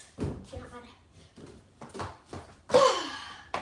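Short thumps of feet jumping and landing on a floor, then a boy's loud exclamation falling in pitch about three seconds in.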